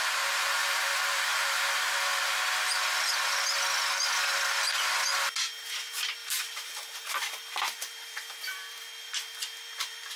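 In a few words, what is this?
knife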